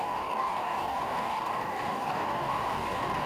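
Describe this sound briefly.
Steady wind rush over the microphone of a handlebar-mounted camera on a fast road-bike descent, with a constant hum-like tone inside the noise.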